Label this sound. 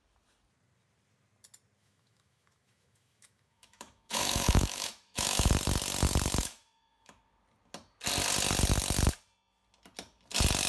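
impact wrench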